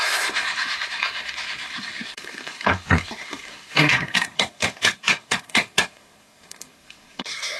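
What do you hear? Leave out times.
Wooden drum sieve shaken over a metal bowl, with flour rasping through its mesh.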